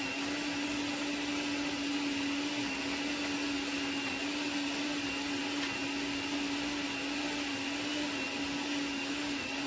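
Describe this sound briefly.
Countertop glass-jar blender running at a steady speed, blending a pale creamy drink made with coconut oil, with an even motor hum and whir.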